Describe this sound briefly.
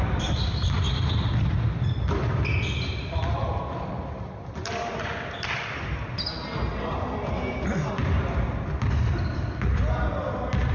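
A basketball bouncing on a hardwood gym floor with repeated sharp impacts, mixed with players' footsteps and shouts during play.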